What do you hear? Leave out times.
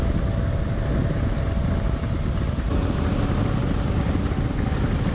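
Kawasaki KLR 650 single-cylinder motorcycle cruising at road speed, its engine drone mostly buried under steady wind buffeting on the microphone.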